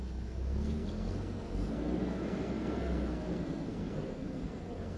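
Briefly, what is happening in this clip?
STILL forklift running and maneuvering, its drive and hydraulics giving a whine that rises and falls over a steady low rumble.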